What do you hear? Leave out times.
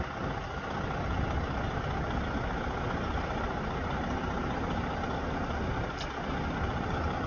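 Fire engine's diesel engine idling steadily.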